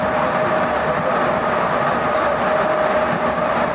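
Busan Metro Line 4 4000-series rubber-tyred metro train running at steady speed: an even rumble of running noise with a constant whine held at one pitch.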